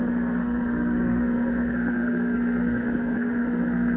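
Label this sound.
tube radio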